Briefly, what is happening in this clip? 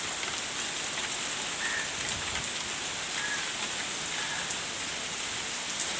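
Steady rain falling: an even hiss dotted with many small drop ticks.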